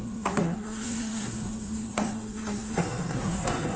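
Hands kneading a soft cornmeal dough in a plastic bowl: a few soft pats and knocks of dough and hand against the bowl, over a steady low hum.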